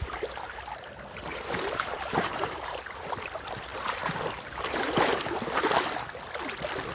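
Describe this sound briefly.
Shallow river current running and sloshing, with irregular surges of splashing as a hooked king salmon thrashes at the surface close in.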